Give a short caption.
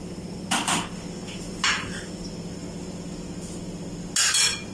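Plastic clicks and knocks of a food processor's lid and bowl being handled and fitted in place.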